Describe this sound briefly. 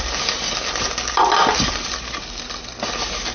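Metal tongs clicking and scraping against a ceramic-coated air fryer basket while tossing hot fries, with a few sharp ringing knocks. Under them is a steady sizzling hiss from the hot, oil-tossed fries.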